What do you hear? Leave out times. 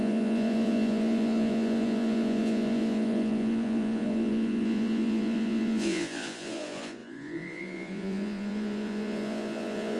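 Electric centrifugal fruit juicer running with a steady motor hum.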